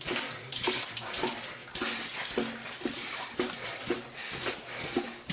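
Footsteps wading through shallow water in a narrow tunnel: boots splashing and squelching in a steady walking rhythm, roughly one to two steps a second.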